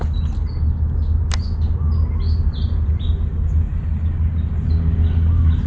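Small birds chirping in short, quick notes, densest in the first half, over a steady low rumble, with one sharp click about one and a half seconds in.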